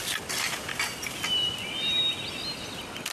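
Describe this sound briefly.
Birds chirping and twittering outdoors.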